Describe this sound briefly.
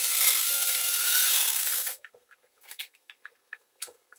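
Metal lathe turning a metal shaft: the spindle runs with a steady whine and cutting noise.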